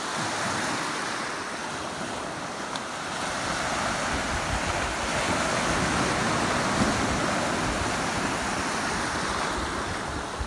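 Small ocean waves breaking and washing in over the shallows, the surf swelling louder in the middle and easing off near the end.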